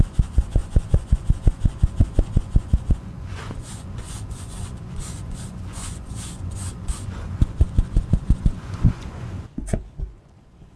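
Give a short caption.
Flour being sifted through a fine-mesh stainless steel sieve over a glass bowl.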